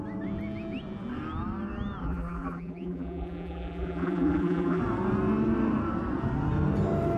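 A pen of cattle bawling, many calls overlapping and rising and falling in pitch, getting louder about four seconds in.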